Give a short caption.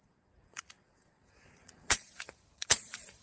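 Suppressed Nagant M1895 revolver with a Dead Air Wolf 9SD silencer firing three quiet shots.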